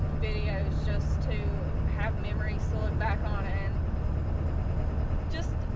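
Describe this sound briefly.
Steady low drone of a car's engine and road noise heard from inside the cabin, with voices talking on and off over it.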